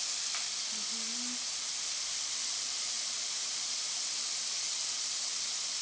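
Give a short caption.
Potato fries deep-frying in hot oil in the wire basket of an electric deep fryer: a steady sizzle with bubbling, the fries nearly done and turning light brown.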